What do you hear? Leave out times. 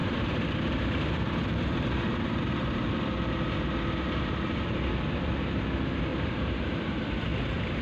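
Steady traffic noise of slow, congested city traffic heard from inside a car.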